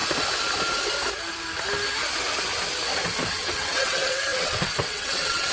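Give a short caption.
Power drill spinning a paint-mixer paddle in a bucket of water, churning the liquid while soluble humic acid powder is mixed in; the motor whine shifts in pitch as the trigger is eased and squeezed.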